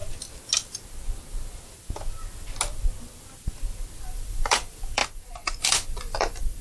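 Plastic snap-fit clips of a Lenovo ideapad 100S bottom cover popping loose as the cover is pried off by hand: a series of sharp snaps, coming closer together in the second half.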